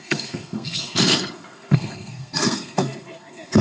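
Stunt scooter knocking and clattering on a concrete skatepark: several sharp metallic clacks of the deck and wheels on the ground, the loudest near the end as the rider lands a briflip.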